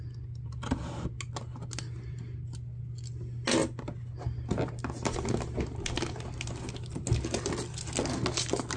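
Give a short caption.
A cardboard trading-card blaster box being handled and opened by hand.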